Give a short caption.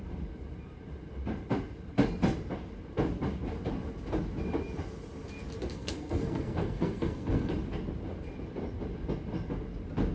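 Hankyu 8200 series electric train heard from on board, its wheels clacking over points and rail joints.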